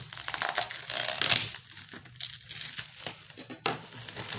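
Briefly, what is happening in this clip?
Clear plastic shrink-wrap crinkling and tearing as it is cut and pulled off a boxed keyboard case, coming in several bursts.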